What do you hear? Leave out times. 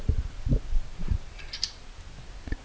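Typing on a computer keyboard: a scatter of soft, irregular key clicks.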